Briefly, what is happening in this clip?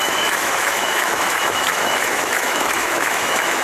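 Audience applauding steadily, an unbroken round of clapping with a few voices calling out over it.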